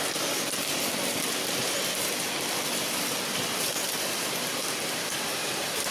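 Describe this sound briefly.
Steady outdoor background hiss, even and noise-like, with a few faint ticks and clicks scattered through it.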